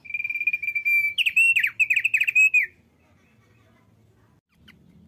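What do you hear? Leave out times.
Male thick-billed heleia (opior paruh tebal) singing: a few single high chirps.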